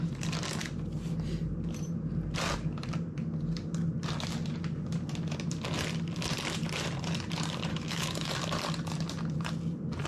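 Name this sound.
plastic bag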